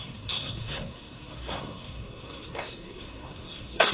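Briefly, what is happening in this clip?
Metal clinks and clatters of a rotisserie spit with a roast chicken being lifted out of an oven and set down on a plate.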